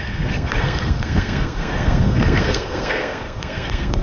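Labeda inline skate wheels rolling over concrete pavement: a steady low rumble with a few sharp ticks scattered through it.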